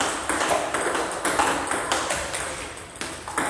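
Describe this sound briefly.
Table tennis rally: the plastic ball clicking against the paddles and bouncing on the table in a quick, steady run of sharp ticks.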